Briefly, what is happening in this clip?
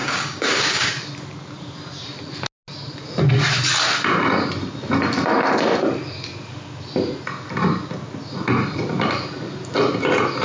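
Small metal parts of a Makita HR2451 rotary hammer drill's gear housing clinking and clicking as they are fitted together by hand: an irregular run of sharp metallic clicks and knocks, a few of them much louder than the rest.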